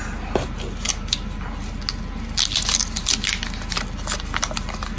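Cardboard baseball cards being handled and shuffled by hand: light rustling and small clicks and snaps, with a cluster of sharper ticks about three seconds in.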